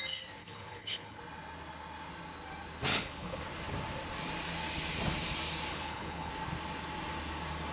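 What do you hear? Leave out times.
A train of steel-wheeled passenger coaches rolling slowly past over a steady low rumble.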